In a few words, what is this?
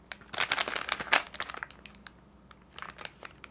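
plastic wrapper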